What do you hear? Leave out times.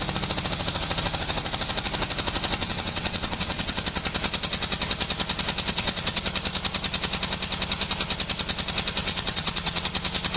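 Onan CCK two-cylinder gas engine of a 1973 Miller 225-amp welder running on only one cylinder, with a rough, knocking beat.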